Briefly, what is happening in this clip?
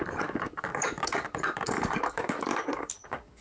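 Scuba regulator first stage being unscrewed by hand from a DIN 232 cylinder valve and screwed back on: quick, irregular metallic clicks and rattles of the fitting and its hoses being handled.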